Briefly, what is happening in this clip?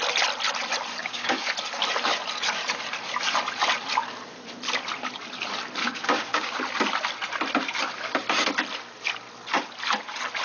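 A whisk stirring liquid in a plastic bucket: water splashing, sloshing and trickling irregularly, with brief pauses in the stirring, over the bubbling of an aquarium air stone aerating the compost tea.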